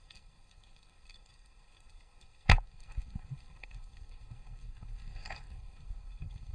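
Band-powered speargun fired underwater about two and a half seconds in: one sharp, loud crack, followed by irregular low knocking and rumbling.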